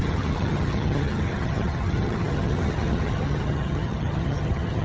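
A large work boat's engine running with a steady low hum as the vessel passes close by, over a broad rushing noise of water and wind.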